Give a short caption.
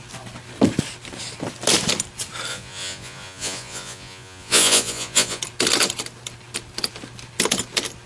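Irregular clicks, taps and short rustles of small objects being handled, in several little clusters, over a faint steady low hum.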